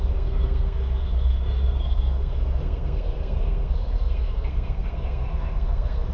02:00 Berlin, Buch, Moorlinse - pond, wetland ambience
Deutschland, 30 May 2022